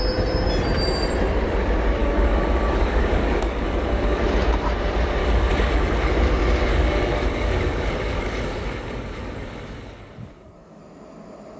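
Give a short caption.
Brawa H0-scale class 232 'Ludmilla' model diesel locomotive's sound decoder playing diesel engine sound through the model's small speaker.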